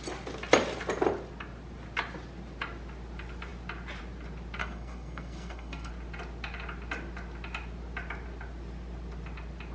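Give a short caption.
Light metallic clicks and clinks of a hand tool and small metal parts in an open cylinder head with the camshafts removed.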